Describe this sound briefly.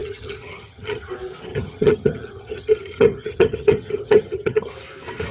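Suzuki Gypsy rear brake drum being slid onto the hub over the brake shoes and worked by hand to check the shoe adjustment: metal knocks and scrapes.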